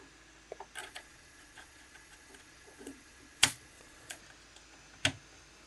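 Patch cable plugs being pulled from and pushed into the 3.5 mm jacks of a Eurorack modular case: a scatter of faint clicks, the loudest a little past halfway.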